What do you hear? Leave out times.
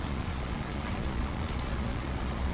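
A few light, scattered clicks and taps from plastic QS anti-spark battery connector housings being handled in the fingers, over a low steady hum.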